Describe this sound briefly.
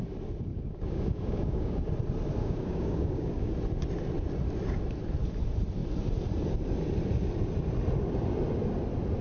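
Wind buffeting the camera's microphone with a steady low rumble, over waves washing onto a pebble beach.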